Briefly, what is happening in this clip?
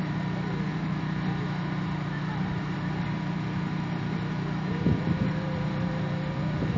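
Portable generator's engine running at a steady hum throughout.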